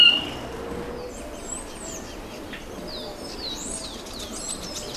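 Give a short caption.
Band-tailed manakin calling: five loud, sharp notes that slide steeply downward in pitch.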